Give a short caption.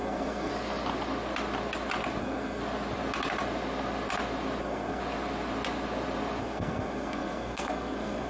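Password being typed on a computer keyboard: irregular, unhurried key clicks, some single and some in quick runs of two or three, over a steady low hum.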